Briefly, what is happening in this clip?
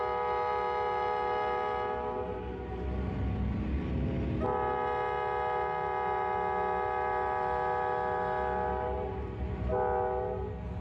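Approaching EMD SD40-2 diesel locomotive sounding its multi-note air horn in the grade-crossing signal: two long blasts, a short one.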